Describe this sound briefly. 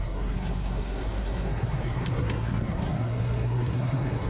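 Semi-truck diesel engine running at low speed, heard from inside the cab as a steady low drone, with a faint regular ticking over it.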